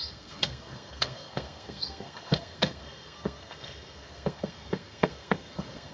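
Irregular light taps and clicks, about a dozen, as a rolled log of layered khaja dough is pressed and stretched by hand on a large aluminium tray. A small bird gives a short rising chirp twice.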